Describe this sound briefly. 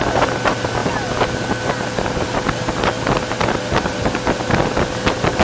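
Motorboat running at speed under tow load, its engine a steady drone with a constant whine, under wind buffeting the microphone and the rush of water in the wake.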